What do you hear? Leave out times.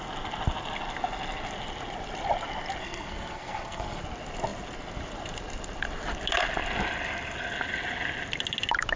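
Seawater sloshing and splashing around an underwater camera near the surface.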